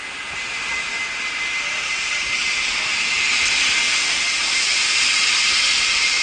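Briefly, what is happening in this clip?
Boeing 747 jet engines on the takeoff run: a hissing jet noise that builds steadily louder.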